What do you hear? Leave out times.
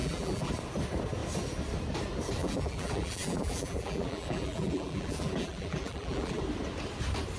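MEMU electric train running on the rails, heard from an open doorway: a steady rumble of wheels and carriage with clatter.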